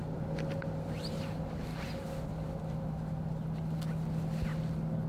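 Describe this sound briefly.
A steady low hum with a fainter higher tone over it, scattered faint chirps and a few sharp clicks.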